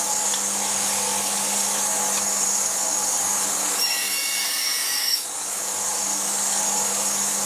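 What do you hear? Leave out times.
Table saw running steadily while mitre cuts are made in walnut strips, with about three short cuts where the pitch of the sound changes as the blade goes through the wood.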